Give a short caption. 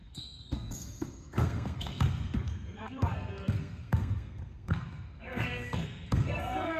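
Basketballs bouncing and thudding on a hardwood gym floor, in short sharp knocks that ring out in a large echoing gym, mixed with people's voices.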